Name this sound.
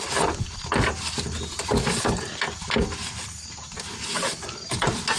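helper spring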